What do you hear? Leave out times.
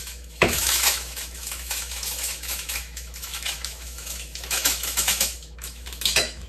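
Kitchen handling noises.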